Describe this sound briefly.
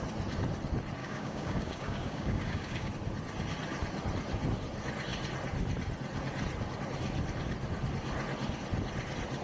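Diesel-hauled passenger train running steadily at speed, heard from an open coach door: a loud, even rush of wind and wheel noise on the rails, with a low steady hum from the ALCo diesel locomotive's engine underneath.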